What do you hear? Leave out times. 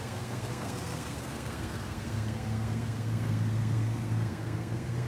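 Classic cars and pickup trucks driving slowly past one after another, their engines running at low speed.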